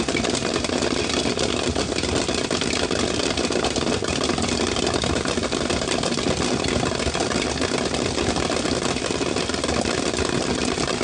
Sound effects > Objects / House appliances
Eggs are boiling in the pot and bouncing around.
The eggs are boiled in a pot. Recorded using a RODE NTG3 microphone and a ZOOM F3 recorder.